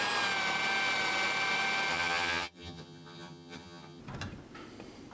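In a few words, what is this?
drill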